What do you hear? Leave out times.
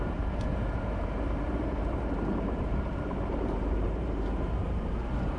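Heavy earthmoving equipment's diesel engine running steadily under load.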